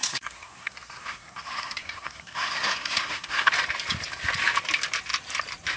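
Rustling brush and footsteps, with scattered clicks, knocks and a couple of low thuds, as a large metal basin is carried through the vegetation.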